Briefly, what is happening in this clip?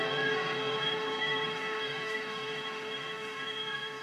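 Electric guitar through a small amplifier: a sustained chord with many overtones ringing out and slowly fading, with a few faint clicks.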